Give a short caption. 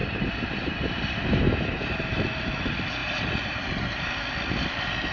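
MTZ 920.3 tractor's diesel engine running steadily under load while pulling a plough, growing louder as the tractor comes close.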